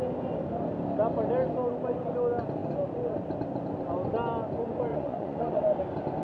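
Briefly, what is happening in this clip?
Busy street noise: steady traffic rumble with people's voices talking in the background throughout.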